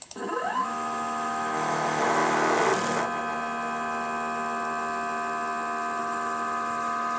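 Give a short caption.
Stepper motors driving a scratch-built motion control camera rig's slide and pan axes.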